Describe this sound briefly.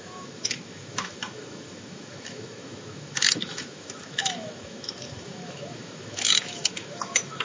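Hand ratchet and socket clicking and clinking at irregular intervals as intake manifold bolts are worked loose on the engine.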